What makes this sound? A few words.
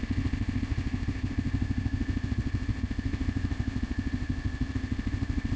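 motorcycle engine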